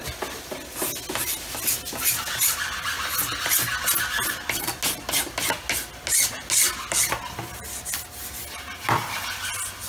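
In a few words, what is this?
file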